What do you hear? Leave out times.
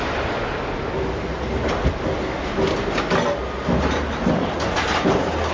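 Forklift with a paper-roll clamp running with a steady low engine hum while it pushes a large paper roll into a truck trailer, with a string of irregular knocks, clicks and creaks as the roll shifts and is set in place.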